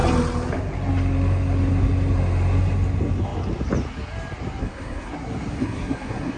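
JCB 3DX backhoe loader's diesel engine running steadily. About three and a half seconds in it drops to a quieter, rougher rumble, with a few light knocks near the end.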